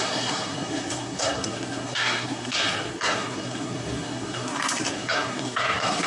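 A fork and tortilla chips clicking and scraping on a plate, about eight short sounds spread through, over a steady low hum.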